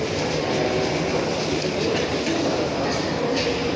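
Kazan metro train rumbling steadily beside the station platform, with passengers' footsteps ticking faintly over it.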